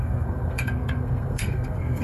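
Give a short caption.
Small metal clinks and taps of a wheel hub, its fasteners and hand tools being handled on a removed rear trailing arm.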